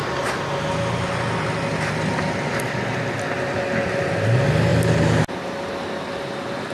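A 2020 Chrysler Pacifica AWD minivan's 3.6-litre V6 engine running as the van drives on packed snow. It revs up with a rising pitch about four and a half seconds in, then cuts off suddenly, leaving a quieter steady hiss.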